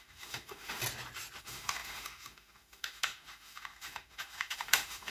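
Stiff kraft paper crinkling and crackling as it is folded and pressed into a bag bottom, in irregular snaps and rustles.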